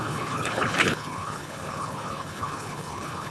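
Birds calling over and over in a steady chatter of short notes, over a low steady drone, with a brief louder burst about half a second in.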